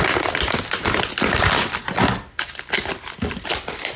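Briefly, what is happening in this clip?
Plastic food packet and paper sleeve crinkling and rustling as a frozen burrito is pulled out and unwrapped by hand.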